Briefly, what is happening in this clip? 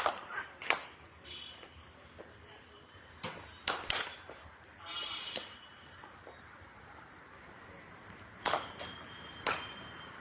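Cricket bats striking balls in practice nets: a series of sharp, irregularly spaced cracks, about ten over the stretch, some louder and nearer, others fainter from neighbouring nets.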